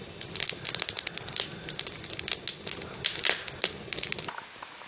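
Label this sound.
campfire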